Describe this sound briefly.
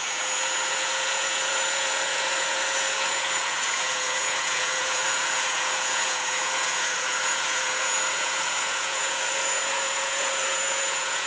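Corded angle grinder fitted with a sanding disc running steadily while sanding a chainsaw-carved wooden pumpkin: a constant motor hum and high whine under the rasp of the disc on the wood, the pitch wavering slightly as the disc is pressed on.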